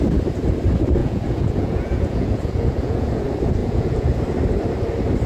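Wind buffeting a phone's microphone, a gusting low rumble that rises and falls unevenly.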